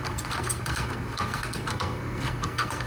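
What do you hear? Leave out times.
Irregular clicks and taps of a screwdriver turning the screws that fasten a blade iron to a Hampton Bay Middleton ceiling fan motor, with the metal bracket knocking against the motor housing. A steady low hum sits underneath.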